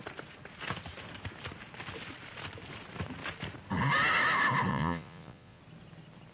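Horses' hooves clopping irregularly for about four seconds, then a single loud horse whinny lasting just over a second.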